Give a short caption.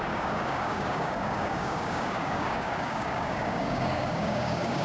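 Buses driving past and pulling away: the engines run with tyre noise, and there is a hiss of air brakes.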